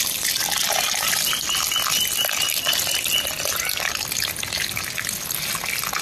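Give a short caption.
Water poured from a plastic bucket splashing and trickling onto loose, freshly dug soil, pooling into a puddle.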